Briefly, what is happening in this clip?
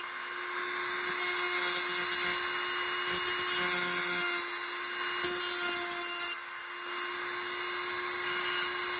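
Handheld rotary tool running at a steady high speed, its small abrasive disc grinding a thin steel knife blank. The grinding hiss rises and falls as the steel is pressed to the spinning disc and eased off, over the motor's constant whine.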